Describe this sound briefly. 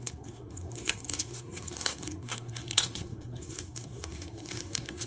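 Fingers peeling the dry, papery outer skin off a shallot: faint crackling and tearing with many small clicks scattered throughout.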